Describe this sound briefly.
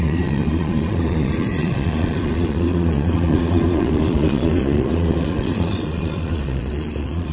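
Double-stack intermodal container cars rolling past on jointed steel wheels: a steady loud rumble of wheels on rail, with brief high wheel squeals several times.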